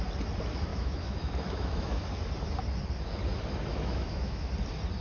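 Seaside background noise: a steady low rumble with a faint, steady high-pitched whine above it.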